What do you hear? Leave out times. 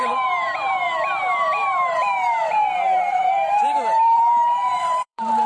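Police sirens sounding together.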